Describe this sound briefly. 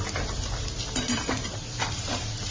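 Flat metal spatula stirring and scraping a mashed-potato stuffing around a metal kadai, with scattered clinks of metal on metal over a steady sizzle of frying oil.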